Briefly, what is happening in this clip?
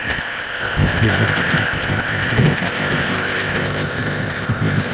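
A snowboard sliding and scraping over fresh snow on a downhill run, a continuous hiss that swells and fades as the rider turns, mixed with wind rushing past the pole-mounted action camera.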